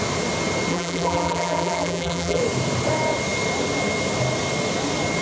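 AOKE DCH-series CNC cardboard cutting table running as its tool head cuts 2 mm E-flute corrugated sheet: a steady rushing machine noise with a constant high whine, and a few short tones that come and go.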